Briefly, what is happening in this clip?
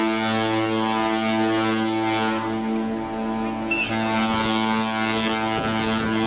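Ship's horn sounding a long, deep, steady tone.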